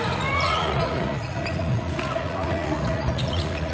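A basketball being dribbled on a hardwood arena court: faint, scattered bounces over a steady low hum of arena sound.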